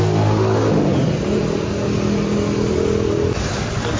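A motor vehicle's engine running close by in street traffic. It is loudest in the first second, then eases into a steadier, softer hum.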